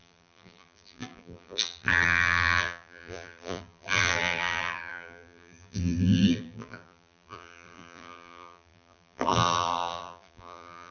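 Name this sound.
human breathing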